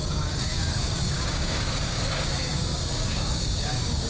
崑崙公園, 板橋區沙崙街 - in the Park
in the Park, next to the traditional market, Traffic Sound, Cicadas cry
Binaural recordings, Sony PCM D50